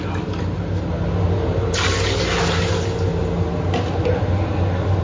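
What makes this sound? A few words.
faucet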